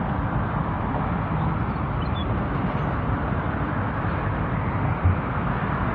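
Steady rushing outdoor background noise, with one brief soft thump about five and a half seconds in.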